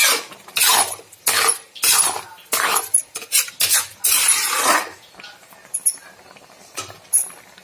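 Metal spoon stirring a thick, wet mixture of grated carrot, milk and sugar in a metal pan as gajar halwa cooks down. It scrapes the pan in rhythmic strokes, about two a second, for the first five seconds or so, then gives a few faint clinks.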